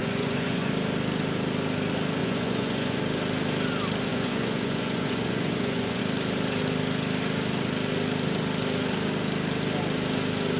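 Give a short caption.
A small engine running steadily: a low, even drone that neither rises nor falls.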